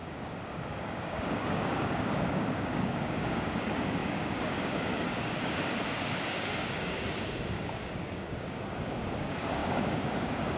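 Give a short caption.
Heavy swell breaking onto a shingle beach.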